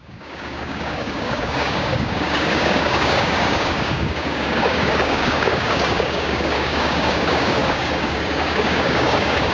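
Sea water rushing and splashing along a sailboat's bow as it motors, with wind buffeting the microphone and a low steady engine hum underneath. It fades in over the first second.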